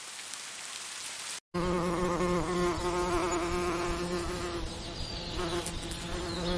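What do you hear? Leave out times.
Bees buzzing around flowers: a steady, wavering drone with small swells in loudness.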